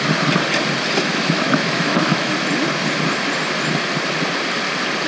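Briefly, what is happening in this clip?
Steady rush of a rocky creek.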